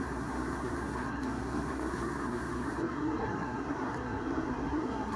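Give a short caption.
Steady motor hum with rushing air from an airbrush painting setup, the spray booth's exhaust fan and the airbrush compressor running.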